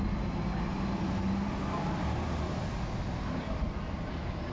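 Street traffic: a steady low rumble of road vehicles, with an engine hum in the first two seconds.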